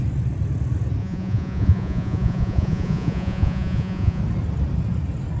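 Street traffic noise: motor vehicle engines running, a steady low rumble.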